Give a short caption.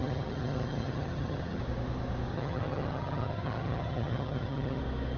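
Engine of a knuckleboom log loader truck running steadily under hydraulic load while the boom swings.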